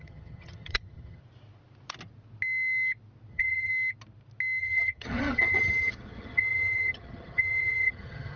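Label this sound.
car engine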